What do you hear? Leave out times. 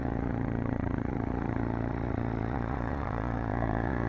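Kymco MXU 400 ATV engine running steadily while the quad rides along.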